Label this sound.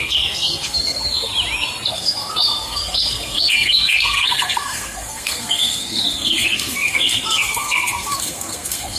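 bird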